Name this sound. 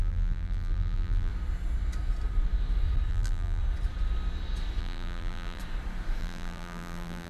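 reversing alarm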